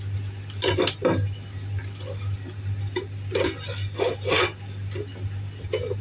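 Light kitchen clatter: a few knocks and clinks of dishes and utensils being handled, the loudest about a second in and a few more later, over a steady low hum.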